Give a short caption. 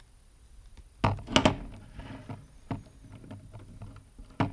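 Hard plastic Lego Technic pieces clicking and knocking as they are handled and pressed together by hand. The clicks come irregularly.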